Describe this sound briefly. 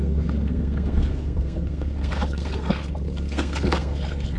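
Boat engine running steadily at a low hum, with occasional knocks and brief clatter on board.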